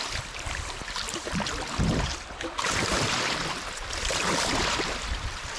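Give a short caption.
Shallow river riffles rushing and splashing around a kayak's hull, with irregular splashes from double-bladed paddle strokes.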